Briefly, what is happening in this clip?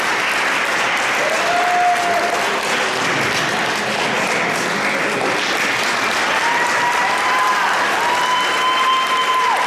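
Audience applauding, with a few held cheers ringing out over the clapping.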